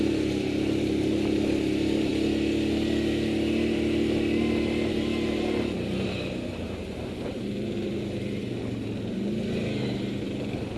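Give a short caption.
Quad bike (ATV) engine pulling away and running at a steady pace.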